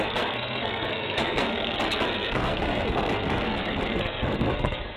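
KiHa 11 diesel railcar arriving at the platform and rolling past close by. Its wheels click repeatedly over the rail joints above a loud, steady running noise.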